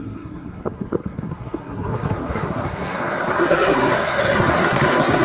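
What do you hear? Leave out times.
Mazda RX-7 with a swapped Toyota 1JZ-VVTi straight-six engine drifting: the engine revs up and down over and over as the throttle is worked through the slides, while the rear tyres squeal.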